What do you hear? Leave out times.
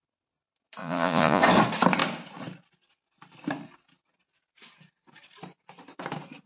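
Clear plastic jar being handled and scraped against a concrete floor, crackling and knocking in irregular bursts.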